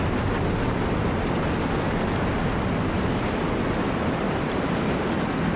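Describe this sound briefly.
Steady rushing of river whitewater.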